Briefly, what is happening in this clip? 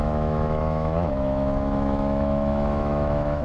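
FKM 3GP 300cc motorcycle engine, fitted with an aftermarket AR exhaust and no catalytic converter, accelerating hard under full throttle.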